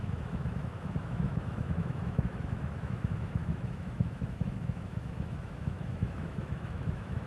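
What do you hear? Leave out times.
Low, steady rumble of Space Shuttle Endeavour's rocket engines during ascent, with a few faint clicks.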